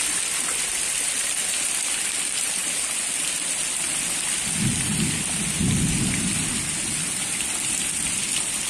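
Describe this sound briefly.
Heavy rain falling steadily on wet ground and puddles.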